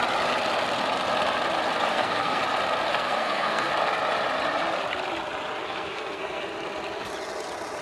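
Water gushing out of a pipe and splashing into a plastic tub, a steady rushing noise that eases slightly after about five seconds. It is the tub filling to dissolve fertilizer for drip fertigation.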